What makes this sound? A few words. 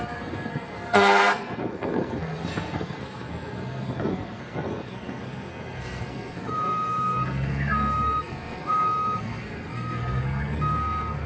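fire truck siren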